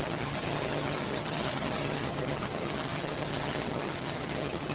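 A motorboat's engine runs at a steady pitch with a low hum, under a constant rush of water and wind as the boat moves.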